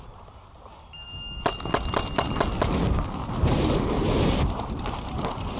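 A paintball marker firing six quick shots, about four a second, followed by running footsteps on dry grass.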